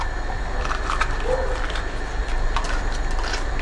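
Knife cutting and trimming fresh red peppers, a few short crisp snaps and clicks scattered through.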